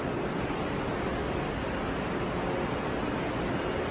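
Steady rushing hum of a stationary Talgo high-speed train's air-conditioning and cooling fans, with faint steady tones beneath the noise.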